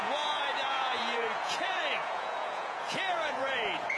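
Excited rugby commentator's voice calling the play, over steady stadium crowd noise.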